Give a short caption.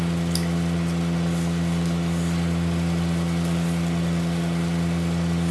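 A steady low mechanical hum, like a running appliance, with a few short clicks and crinkles as a plastic bag of rice cakes is handled.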